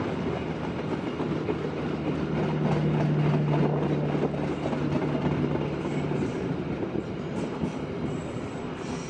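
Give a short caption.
Stainless-steel new-generation passenger coaches of an INKA test train rolling past on the track, their wheels clicking over the rail joints.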